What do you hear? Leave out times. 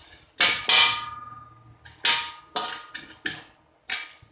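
A metal spatula knocking and scraping against a metal wok, each strike ringing briefly, as cinnamon sticks and star anise are pushed around in the oil.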